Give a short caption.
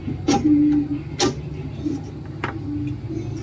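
A few sharp metallic clicks.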